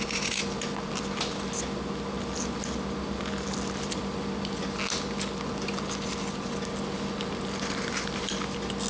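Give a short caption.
Whittling knife paring slivers off a small wood carving.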